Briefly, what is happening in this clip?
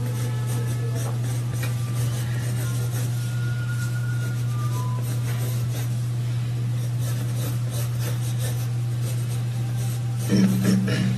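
Pencil sketching on paper: graphite lead scratching in short strokes as a drawing is built up, over a steady low hum.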